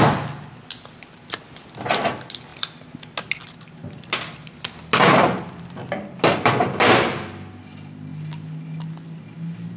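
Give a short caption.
Small metal hand tools and parts being handled on a steel workbench: scattered light clicks and clinks.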